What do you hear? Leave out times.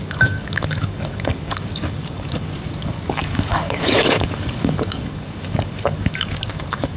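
Close-miked chewing of a mouthful of fermented skate, boiled pork and aged kimchi.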